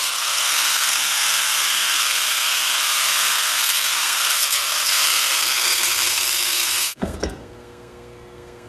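Angle grinder cutting through the steel dust shield of a shock absorber clamped in a vise, a steady grinding hiss. It stops abruptly about three-quarters of the way in, leaving a faint hum.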